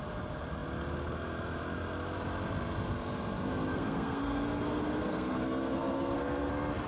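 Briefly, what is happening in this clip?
Aprilia SX125 supermoto's 125 cc single-cylinder four-stroke engine running under way, with heavy wind rush on the microphone.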